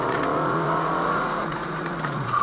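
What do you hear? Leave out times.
Car engine revving up and dropping back again and again as the car is driven hard through tight slalom turns.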